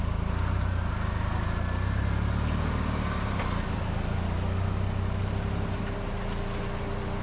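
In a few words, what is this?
car engine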